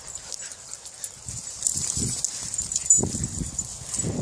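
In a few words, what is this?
dog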